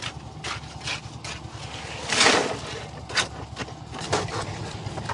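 A steel trowel scraping and tapping wet concrete in a wooden beam form, in short irregular strokes, with one louder rough scrape of concrete about two and a half seconds in. An engine hums steadily underneath.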